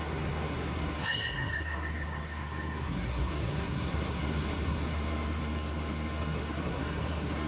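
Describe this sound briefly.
Diesel railcar train pulling out of the station: its engines run up and shift in pitch several times as it gathers speed, with a rising whine.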